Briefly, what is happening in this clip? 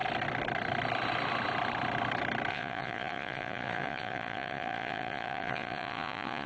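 A steady low hum with a faint hiss, broken by a few faint clicks.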